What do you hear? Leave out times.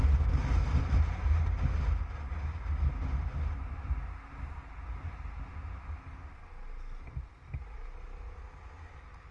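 Yamaha X-City scooter on the move, with its engine and wind noise on the microphone.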